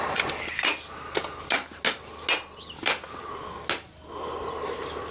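Telescoping ladder clicking as its sections are pulled apart and latch into place: about seven sharp clicks at uneven spacing over three seconds, ending about four seconds in.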